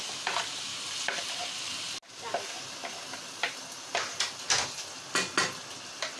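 Soaked basmati rice going into a hot pot of frying chicken and onions, sizzling steadily, with repeated short scrapes and taps of a wooden spatula against the plastic bowl and pot rim. The sound breaks off for an instant twice.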